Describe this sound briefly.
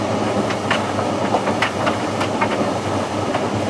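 Hoover VisionHD VHC 681B condenser tumble dryer running on its bone-dry sensor cycle: a steady hum from the motor and fan as the drum turns, with scattered light clicks from the tumbling load.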